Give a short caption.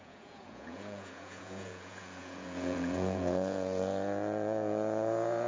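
Small hatchback race cars, among them a Zastava Yugo, accelerating hard uphill one after another, engines revving high with short dips in pitch at each upshift.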